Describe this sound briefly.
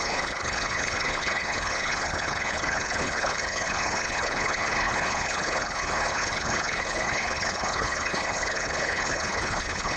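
Crawler-mounted water-well drilling rig running: steady, unbroken engine noise at a constant level.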